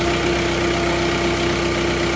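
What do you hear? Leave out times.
Diesel engine of a John Deere compact utility tractor idling steadily, with an even, unchanging hum.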